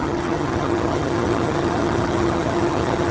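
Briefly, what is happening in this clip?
Loud kitchen exhaust fan (range hood) running at a steady speed: a constant hum at one pitch over a hiss of moving air.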